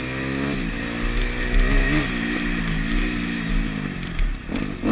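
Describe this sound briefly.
Single-cylinder four-stroke engine of a Yamaha YZ250F dirt bike revving up and falling back over and over as it rides a rough trail, with a few sharp knocks and some clatter from the bike over the bumps.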